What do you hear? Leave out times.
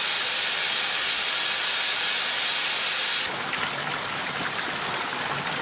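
Water rushing and frothing in a wastewater flotation tank, a steady hiss of churning water.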